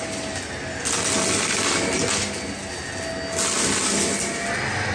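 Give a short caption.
Shark cordless stick vacuum running over crushed seashells. Its motor whine is steady, and hard shell fragments rattle up through it in repeated bursts.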